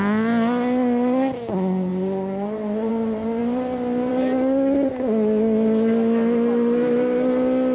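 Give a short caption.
Toyota Starlet rally car's 4A-GE 16-valve four-cylinder engine under hard acceleration, its pitch climbing.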